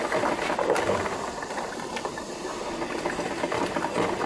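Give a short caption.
Krups 985 combination espresso and coffee maker heating its water, a steady hissing and crackling.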